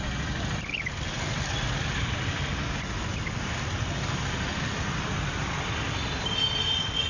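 A procession of scooters and motorcycles riding past, their small engines running under a steady wash of traffic noise, with a few faint high-pitched tones here and there.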